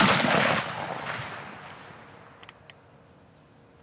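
A single shot from a DRD Tactical M762 semi-automatic takedown rifle, a sharp loud crack whose report rolls away and fades over about two seconds.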